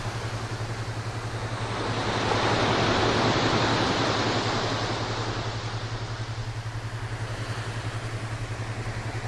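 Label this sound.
ocean waves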